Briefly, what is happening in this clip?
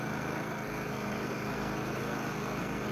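Walk-behind lawn mower engine.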